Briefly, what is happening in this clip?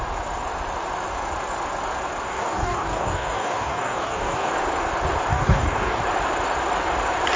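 Insects trilling steadily and high while a ChS4t electric locomotive hauling an express passenger train approaches from far off, its rumble on the rails growing slowly louder.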